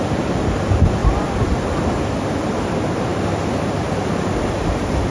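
Mara River water rushing and churning steadily, with one brief knock about a second in.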